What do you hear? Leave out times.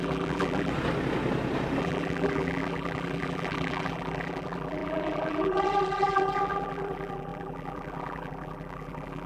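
Diesel locomotive engine running and fading as it draws away.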